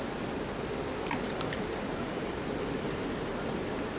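Steady rush of river water flowing past, with a brief sharp click a little under one and a half seconds in.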